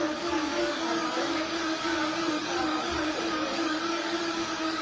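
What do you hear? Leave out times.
High-powered countertop blender running at full speed, blending a green protein smoothie of spinach and kale. Its motor whine holds steady and wavers slightly in pitch as the contents churn.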